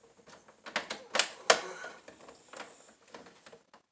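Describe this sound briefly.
Irregular light clicks, taps and scrapes of a hand and tools working a wire into a circuit breaker's terminal in a metal breaker panel, coming in a few denser clusters.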